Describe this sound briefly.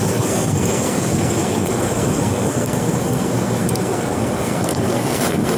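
A motor vehicle passing close on a city street.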